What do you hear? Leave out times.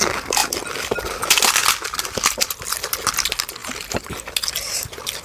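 Close-miked eating of pani puri.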